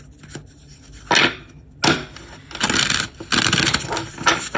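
A deck of oracle cards being shuffled by hand: a couple of sharp snaps, then a dense riffle of cards flicking together about three seconds in, and a few more quick snaps near the end.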